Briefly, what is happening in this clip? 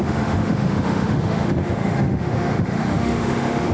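Motorcycle engine running at a steady road speed, heard from on the bike.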